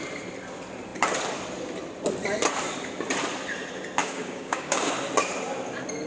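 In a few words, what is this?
badminton racket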